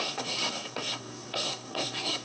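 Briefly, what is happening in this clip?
Chalk writing on a blackboard.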